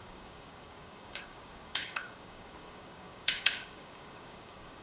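Buttons on a small Ulanzi RGB LED video light clicking as it is switched through its colour modes: a faint click a little over a second in, then two quick double clicks, about two and about three and a half seconds in.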